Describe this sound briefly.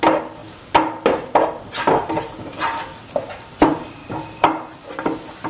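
A spatula stirring and scraping shallots, onion and ground spice paste around a pan of frying oil, with a sizzle underneath.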